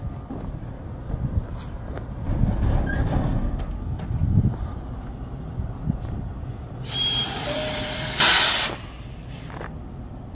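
Low rumbling truck-yard background, then a short, loud hiss of compressed air about eight and a half seconds in, like a truck's air brakes venting.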